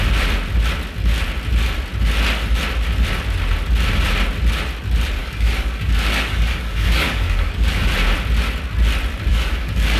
DasWerkWien - 4 a.m. outside the club
resonating metalplate outside a technoclub. recorded with 2 omni mics in olson wing array and sd302 mixer.